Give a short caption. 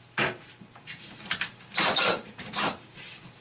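Cordless drill driving screws into an aluminium shower-door wall jamb in about five short trigger bursts.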